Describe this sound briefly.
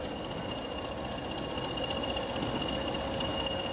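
English Electric Class 20 diesel locomotive passing close by at slow speed, its engine running with a steady high whistle; the sound swells as the locomotive draws level and fades as it moves away.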